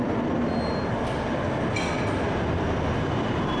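Metro train running in the station, a steady rumble and hiss, with a brief high tone about two seconds in.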